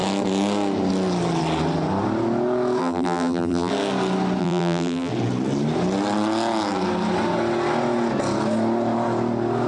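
A tuff truck's engine revving hard, its pitch climbing and dropping about three times as the throttle is worked, then holding high and steady near the end.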